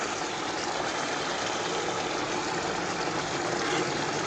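Meat and potato curry simmering in a kadai on a gas stove: a steady bubbling sizzle.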